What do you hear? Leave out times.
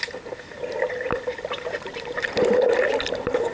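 Water sounds picked up by a camera under the surface of a swimming pool: faint muffled bubbling in two spells.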